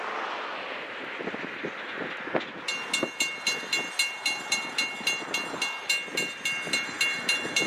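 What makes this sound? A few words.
crossing bell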